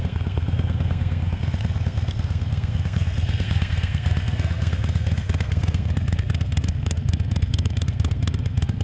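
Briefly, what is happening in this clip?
Harley-Davidson Sportster Forty-Eight's V-twin idling through a Penzl V2 valved exhaust with its ball valve fully open, with a deep, uneven rumble.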